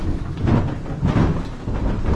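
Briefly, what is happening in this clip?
Irregular knocks and low rumble of someone walking through the rooms with a handheld camera: footfalls and handling noise.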